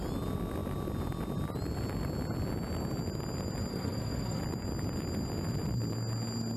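Radio-controlled model airplane's motor and propeller whining, the pitch rising over the first two seconds and then holding steady, under loud wind rush on the onboard camera's microphone.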